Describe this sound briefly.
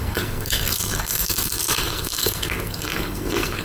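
A person chewing and crunching crispy fried food.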